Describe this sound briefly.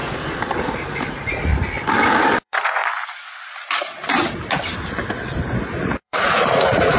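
Skateboard wheels rolling on concrete, with sharp clacks and knocks from the board popping and landing. It is a run of separate skate clips, so the rolling sound drops out and changes abruptly several times.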